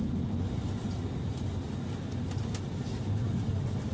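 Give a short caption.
Steady low rumble of a passenger train running along the track, heard from inside the carriage.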